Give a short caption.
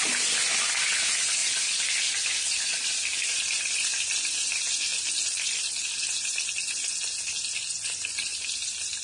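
A whole block of paneer sizzling in hot oil in an iron kadai.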